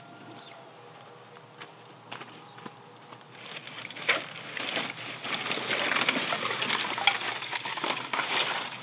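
Dry leaves and straw rustling and crackling as they are handled and gathered up, starting about three and a half seconds in, with scattered sharp crackles.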